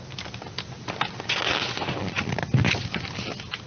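A page of a large picture book being turned by hand: a few faint clicks and a papery rustle, loudest about three seconds in.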